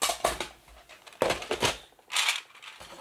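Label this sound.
game pieces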